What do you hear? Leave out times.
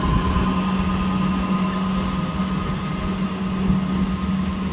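Sentinel 0-6-0 diesel shunter's engine running under power as it moves off.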